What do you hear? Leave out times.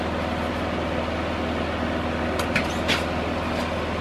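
Esperanza Mojave EHH002 electric fan heater running: the steady whir of its fan blowing, over a low motor hum.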